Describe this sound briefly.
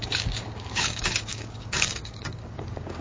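Irregular clicks, rattles and knocks of a freshly landed spotted bass being handled and unhooked in a boat: the fish and the popper's hooks knocking against the boat.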